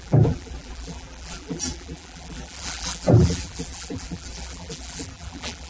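Two dull thuds about three seconds apart, with faint light clicks between them.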